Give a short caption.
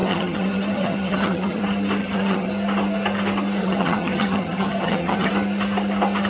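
Indesit washing machine tumbling a load of towels in a 90°C boil wash: the wash motor hums steadily while the turning drum and laundry give a stream of small knocks.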